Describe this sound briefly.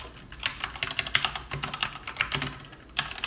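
Typing on an Epomaker GK96S mechanical keyboard with Gateron Optical Red linear switches: a dense, fast run of keystroke clicks that breaks off for a moment now and then.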